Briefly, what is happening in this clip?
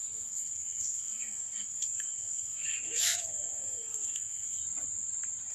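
Steady high-pitched insect chirring, like crickets, runs throughout.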